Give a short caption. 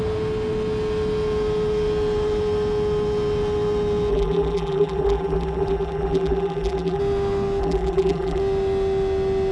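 Kawasaki ZX-25R's 250 cc inline-four engine screaming at steady high revs while cruising at highway speed.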